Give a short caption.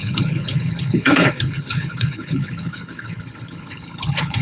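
Scattered light clicks and knocks of hands and tools working on steel formwork and rebar.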